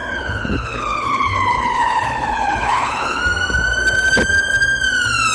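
Emergency vehicle siren wailing: one slow falling sweep, then a rise about two and a half seconds in, held high until it cuts off suddenly near the end.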